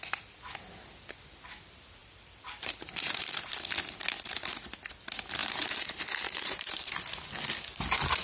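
Plastic wrapping crinkling and crackling in the hands as it is pulled off a Sony camera battery. It starts about two and a half seconds in, after a quiet stretch with only a few faint ticks.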